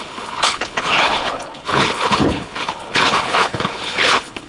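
Bursts of rustling and handling noise, about half a dozen, as an angler in heavy winter bibs shifts, stands up and moves around in a fabric ice-fishing shelter while playing a hooked fish on the rod.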